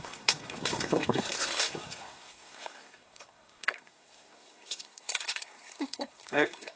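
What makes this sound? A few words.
fish splashing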